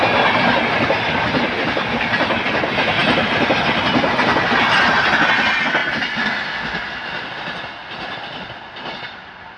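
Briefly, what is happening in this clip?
Indian Railways passenger coaches running past at speed: a steady rushing roar of wheels on rail with the clickety-clack of the wheels over the rail joints.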